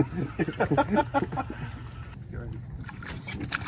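Men laughing, and near the end water splashing as a hooked alligator thrashes at the surface.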